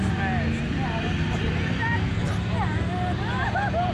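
Lifted pickup truck's engine running steadily in a mud pit, its pitch level and not revving, with people's voices talking over it.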